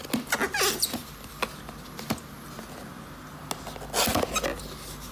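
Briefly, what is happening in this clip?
Cardboard reel box being opened by hand.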